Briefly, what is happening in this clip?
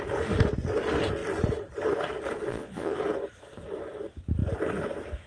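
Milk squirting in quick, rhythmic jets into a plastic container as a cow is milked by hand, each squeeze of the teats giving a short frothy splash.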